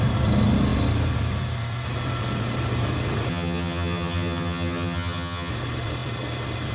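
A motor-driven shop machine running steadily with a low, constant hum, swelling slightly about half a second in.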